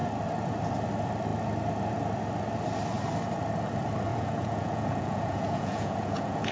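Steady low hum and hiss of background noise, with a faint click or two.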